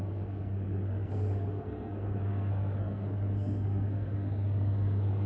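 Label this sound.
motor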